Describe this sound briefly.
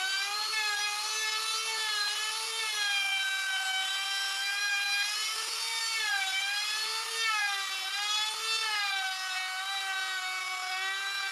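Handheld trim router starting up and cutting along the edge of a wooden cabinet door: a high motor whine whose pitch dips and wavers as the bit takes the wood.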